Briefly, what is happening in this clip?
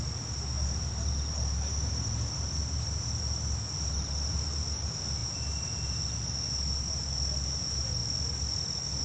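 Insects in the grass trilling without a break at one high, steady pitch.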